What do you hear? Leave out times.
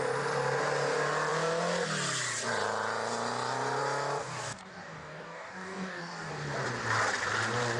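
Rally cars passing one after another at speed on a tarmac stage. Their engine notes climb hard under acceleration and drop sharply at gear changes and lift-offs.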